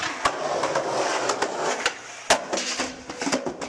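Skateboard wheels rolling hard over concrete, then several sharp clacks as the board and rider hit the ground in a failed trick at the stairs, the loudest about two and a half seconds in.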